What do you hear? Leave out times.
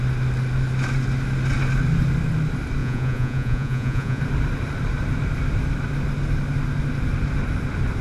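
Small boat's motor running steadily under way.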